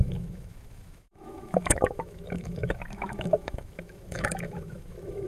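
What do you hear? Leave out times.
Muffled underwater sound of river water picked up by a submerged camera: a low rushing rumble that swells and fades, with bubbling and scattered sharp clicks and knocks.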